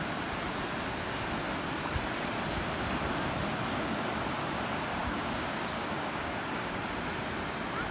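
Ocean surf breaking and washing up the beach: a steady, even rush of water.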